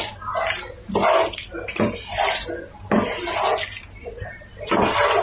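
Wooden spatula stirring and tossing creamy fusilli pasta in a frying pan: a run of faint, irregular scraping strokes, several a second or so apart.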